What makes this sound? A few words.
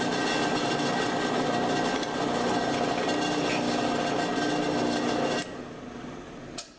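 drill press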